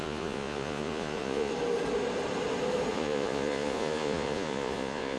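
Seoul Subway Line 3 train running along the platform behind the platform screen doors: a steady rumble with a humming whine that rises and swells about one and a half seconds in, then eases off.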